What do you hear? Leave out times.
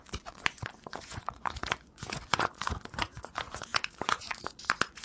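Thin clear plastic packaging bag being crumpled and twisted in the hands, making a continuous dense crinkling and crackling.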